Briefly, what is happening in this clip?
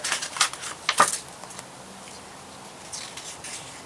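Pages of a paperback picture book being turned and handled.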